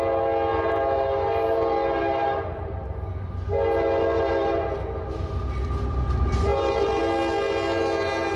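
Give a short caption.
CSX freight locomotive's horn blowing several blasts for the grade crossing, the last one long.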